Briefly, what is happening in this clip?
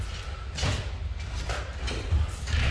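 Boxing and MMA gloves landing in sparring: a handful of separate padded thuds.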